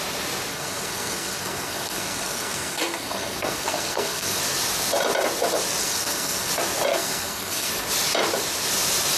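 Sliced onions and chopped prosciutto sizzling steadily in a frying pan over a gas flame. From about two and a half seconds in, a wooden spatula scrapes and taps the pan about half a dozen times as they are stirred.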